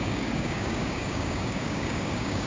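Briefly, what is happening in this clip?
A waterfall in high flow, white water pouring over a rock ledge with a loud, steady rush.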